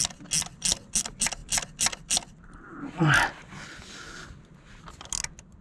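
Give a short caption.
A wrench working a bolt on a steel hose clamp at a hydraulic hose fitting.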